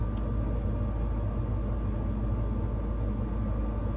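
Steady low background hum with a faint, constant high tone underneath, and a single light click just after the start.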